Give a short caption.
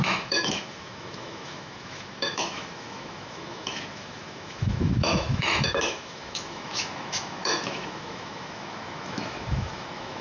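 Metal forks clinking and scraping against a ceramic bowl while stirring a soft egg-and-tuna filling, in irregular clinks.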